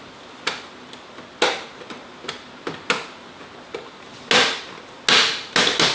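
Plastic clicks and snaps from the electrical cover and hinged front panel of a Cooper & Hunter mini-split indoor wall unit being pressed into place. Single clicks come about once a second at first, then a quick run of louder snaps about four and a half to five and a half seconds in.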